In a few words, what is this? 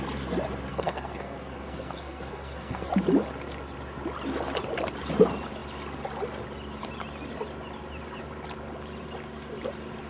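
motor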